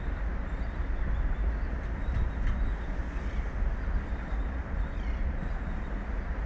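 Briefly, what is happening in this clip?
Steady wind and sea noise with a heavy, unbroken low rumble of wind buffeting the microphone.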